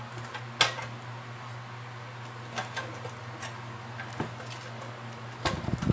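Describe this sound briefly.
Scattered light clicks and taps of a tie wire and fingers on a plastic bathroom scale's casing, over a steady low hum.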